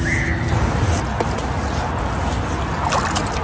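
Wet magnet-fishing rope and grappling hook hauled up out of the water beside a kayak, with water dripping and light handling noises over a steady low rumble of wind on the microphone. A few small ticks come about two and a half seconds in.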